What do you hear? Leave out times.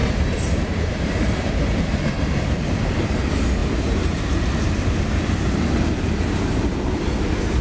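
Freight cars of a CSX mixed freight train rolling past: a steady, loud rumble and rattle of steel wheels on the rails.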